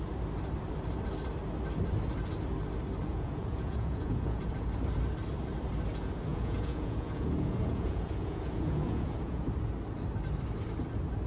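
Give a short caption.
Steady highway driving noise heard from inside a car's cabin: the rumble of tyres on the road and the car moving at speed, heaviest at the low end, with a few faint clicks.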